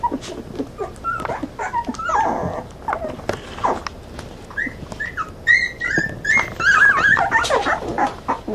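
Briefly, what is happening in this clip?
Newborn Brittany puppies squeaking and whimpering: many short, high squeaks in quick runs.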